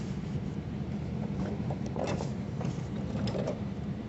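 Domestic sewing machine running steadily, stitching through leather laid over fabric, with a few light clicks.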